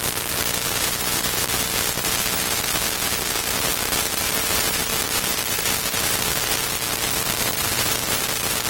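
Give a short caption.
Steady hiss with a constant faint hum. This is the noise of a silent 8mm home movie's tape transfer, not a recorded sound.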